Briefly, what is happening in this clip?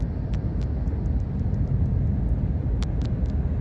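Steady engine and tyre road noise inside a moving car's cabin, with a few faint, sharp ticks scattered through it.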